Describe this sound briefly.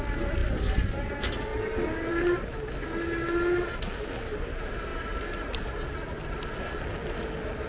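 Ride noise from an electric scooter on city pavement: a steady low rumble of wind and wheels.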